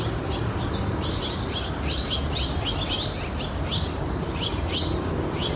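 Small songbirds chirping: a quick, continuous run of short high chirps, several a second, over a low steady background rumble.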